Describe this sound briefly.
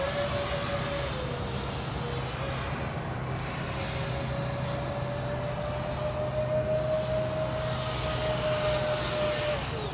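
Twin electric ducted fans of a Freewing MiG-29 RC jet in flight: a steady high whine.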